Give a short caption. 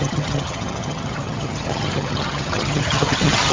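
Small waves washing up the sand and foaming over bare feet at the water's edge.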